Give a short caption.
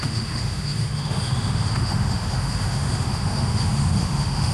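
Insect chirping in a high, quick, evenly repeating pulse, over a steady low rumbling background noise.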